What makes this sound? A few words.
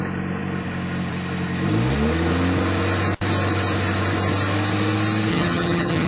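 sawmill engine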